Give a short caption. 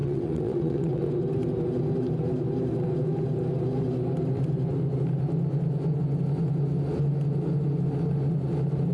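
E-bike with a TOSEVEN DM01 mid-drive motor riding on pavement on knobby fat tyres: a steady rolling rumble with a low, even hum.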